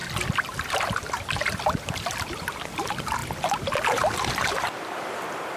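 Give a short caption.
Small waves lapping and gurgling against shore rocks in shallow water, an irregular run of little splashes and plops.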